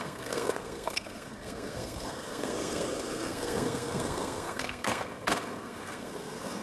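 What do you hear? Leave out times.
Skateboard wheels rolling on smooth concrete, with sharp clacks of the board hitting the ground.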